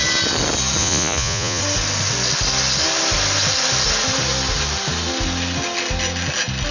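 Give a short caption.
Angle grinder in a chop-saw stand starting suddenly and running at full speed while its toothed blade cuts through a copper-clad board: a steady loud hiss-and-whine of blade on board.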